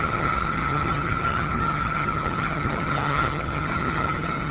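Jet ski engines running at low speed over choppy water, with a steady whining tone and water washing around the hulls.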